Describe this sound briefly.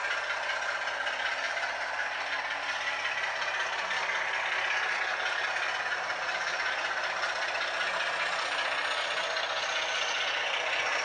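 Sound decoder in a Heljan Class 26 model locomotive playing the running sound of a Class 26 diesel engine, heard through the model's small speaker, which has little bass.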